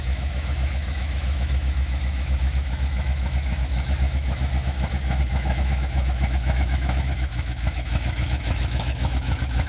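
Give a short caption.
A 1978 Ford F-250 pickup's engine running as the truck is driven out of a shop bay and across a lot.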